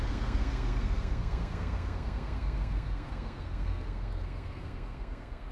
Ascolto il tuo cuore, città. I listen to your heart, city. Several chapters **SCROLL DOWN FOR ALL RECORDINGS** - “Shopping in the re-open market at the time of covid19” Soundwalk
“Shopping in the re-open market at the time of covid19” Soundwalk
Chapter XXIII of Ascolto il tuo cuore, città. I listen to your heart, city.
Thursday March 26 2020. Shopping in the re-open air square market at Piazza Madama Cristina, district of San Salvario, Turin, sixteen days after emergency disposition due to the epidemic of COVID19.
Start at 11:25 a.m., end at h. 00:01 p.m. duration of recording 36’11”
The entire path is associated with a synchronized GPS track recorded in the (kml, gpx, kmz) files downloadable here: